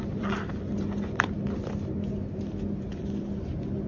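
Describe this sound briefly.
A steady machine hum with a low drone runs throughout. Scattered light clicks and rustles come from fabric sample swatches and binder pages being handled.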